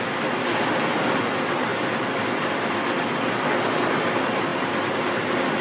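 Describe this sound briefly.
Butler TE 3000 Elgamill CNC boring mill's milling head cutting a metal block under flood coolant.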